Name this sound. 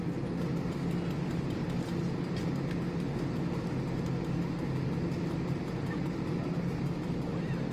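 engine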